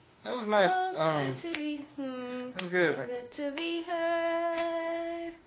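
A solo voice singing without accompaniment: a few short phrases and then one long held note, with several sharp clicks in between.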